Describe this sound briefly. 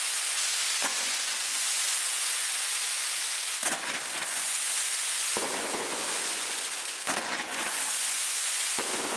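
Fireworks cake firing.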